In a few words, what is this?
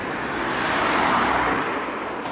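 siren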